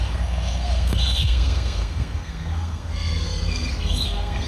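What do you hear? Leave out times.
Low steady hum of an automatic bi-fold gate's motor as one half of the gate folds open.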